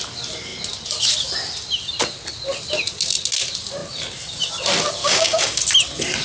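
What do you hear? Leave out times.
Chickens clucking in the background, with scattered small clicks and scrapes of hands and a knife working on raw chicken pieces.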